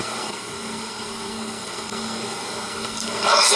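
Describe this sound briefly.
The fading end of a burp.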